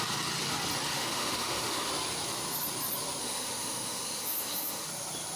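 A small motorbike engine running, loudest at the start and fading over the next few seconds.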